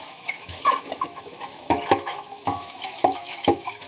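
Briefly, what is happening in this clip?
Tap water running over an air fryer basket in a stainless steel sink, with frequent knocks and clatters of the basket against the sink.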